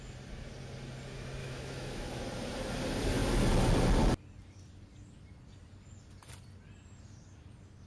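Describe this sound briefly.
Road traffic: a steady low hum of vehicles passing.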